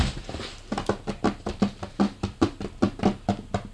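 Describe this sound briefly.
Slime being squeezed and pressed flat by hand on a tabletop.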